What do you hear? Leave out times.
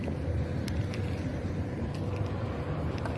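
Steady low rumble of outdoor street background noise picked up by a hand-held phone while walking, with a few faint clicks.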